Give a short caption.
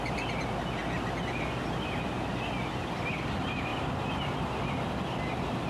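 Birds chirping in short, irregular calls over a steady low background rumble.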